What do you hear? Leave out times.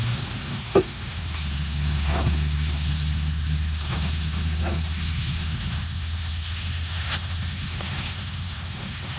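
Steady high-pitched insect buzz of the forest.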